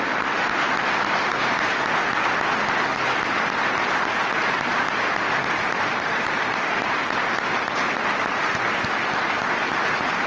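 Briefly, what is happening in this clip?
Large audience applauding steadily in a hall.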